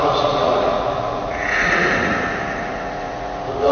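Liturgical chant sung with long held notes, ringing in a reverberant church. It fades a little between phrases and swells again just before the end.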